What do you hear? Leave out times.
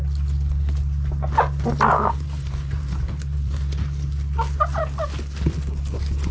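A flock of backyard hens clucking now and then while pecking at a pile of fresh greens, with quick ticks of beaks and leaves, over a steady low hum.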